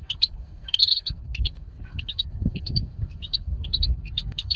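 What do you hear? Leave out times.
European goldfinch singing: a long, unbroken twittering of rapid, short high notes, with a low rumble underneath.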